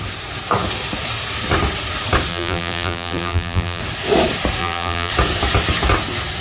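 Pieces of pork sizzling as they fry in a pan with tomato and spice masala. A spatula stirs them, clicking and scraping against the pan at irregular moments over a steady hiss.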